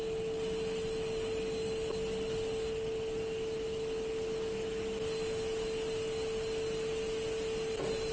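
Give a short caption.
A faint, steady hum at one mid pitch.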